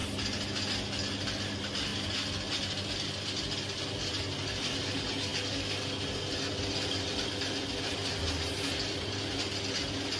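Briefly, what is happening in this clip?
Jewellery casting machine running: a steady electric hum made of several held tones over a hiss.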